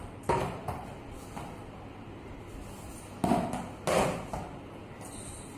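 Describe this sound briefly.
Plastic cricket bat hitting a tennis ball: three pairs of sharp smacks.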